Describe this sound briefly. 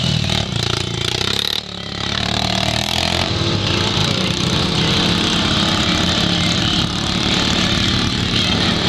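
Honda Pioneer 500 side-by-side's engine running steadily as it drives along a dirt trail.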